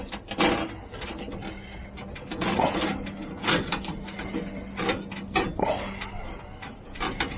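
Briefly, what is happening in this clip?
Smoked sockeye salmon being pried by hand off a metal smoker grate, the skins sticking to the bars: irregular scrapes, clicks and clinks of the wire grate.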